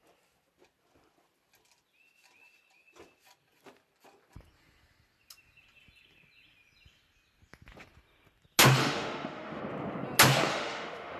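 Two rifle shots from a Remington 740 Woodsmaster semi-automatic in .308, about a second and a half apart, each followed by a long echoing tail.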